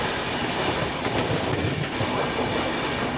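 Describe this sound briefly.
Passenger express train running, heard from an open coach door: a continuous rumble of wheels on the rails, with irregular clicks over rail joints and points and a steady high whine over it.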